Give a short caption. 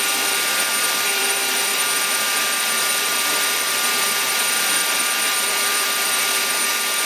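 CNC router spindle running steadily with a high whine while its bit cuts pockets into a bark-covered log.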